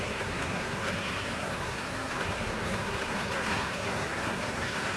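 OO gauge model train, a Hornby Class 31 hauling four ICI tank wagons, running along the track with a steady, even rumble.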